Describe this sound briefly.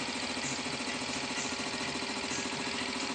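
Two-cylinder V-type piston air compressor with a 3 HP single-phase electric motor running steadily, with a constant hum.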